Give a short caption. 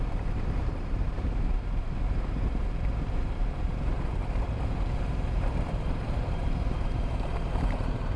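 Adventure motorcycle riding along a gravel road, heard from the rider's onboard camera: a steady mix of engine, tyre noise on gravel and wind rush.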